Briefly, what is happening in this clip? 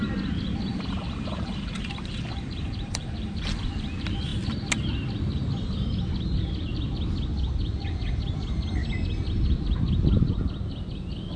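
Open-air ambience: birds chirping now and then over a steady low rumble.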